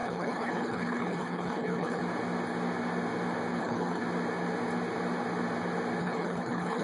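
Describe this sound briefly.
Steady machine hum with a low drone, unchanging throughout.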